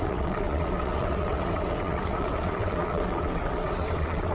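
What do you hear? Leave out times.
Steady wind rush buffeting a bicycle handlebar camera's microphone at about 34 km/h, a loud low rumble mixed with the hiss of road-bike tyres on wet asphalt.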